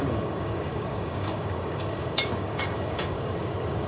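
A spatula clicking and scraping against a frying pan as minced meat and bell peppers are stirred, over a steady low hiss.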